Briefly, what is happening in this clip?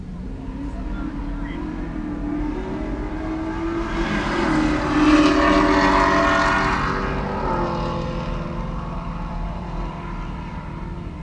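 Drag-race cars, a Chevrolet Camaro and a Chevelle, making a full-throttle pass.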